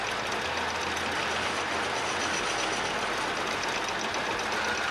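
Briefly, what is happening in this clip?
Metal lathe switched on and running, with its three-jaw chuck and the bar stock spinning.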